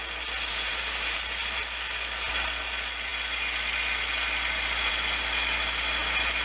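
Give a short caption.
Narrow-belt sander running and sanding a wooden tool handle, a steady machine whir with a gritty grind.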